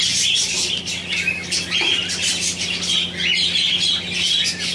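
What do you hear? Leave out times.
Budgerigars chattering: a continuous stream of quick chirps and warbles, with scattered clicks.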